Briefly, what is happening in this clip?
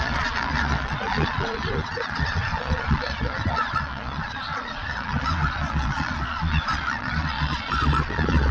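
A huge flock of geese, mostly snow geese, all calling at once in a dense, unbroken chorus of overlapping honks and yelps.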